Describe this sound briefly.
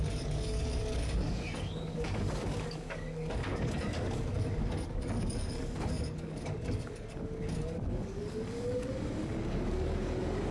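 Rear-loader garbage truck's hydraulic packer compacting a hopper of rain-soaked refuse.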